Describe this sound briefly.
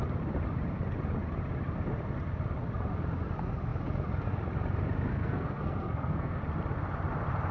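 Triumph Rocket III Classic's 2.3-litre three-cylinder engine running steadily at low road speed, heard from on the bike with road and wind noise.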